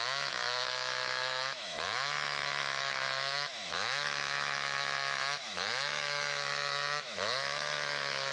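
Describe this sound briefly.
Maestro mini two-stroke chainsaw ripping a lamtoro (leucaena) log lengthwise.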